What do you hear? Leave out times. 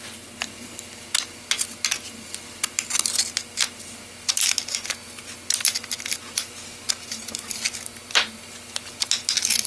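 A small wrench working the nut that holds a GM IAC motor to its metal bracket: irregular sharp metal clicks and clinks, over a faint steady hum.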